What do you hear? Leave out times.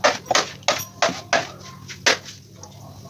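Raw beef intestine squeezed and worked by hand on a wet plastic tray.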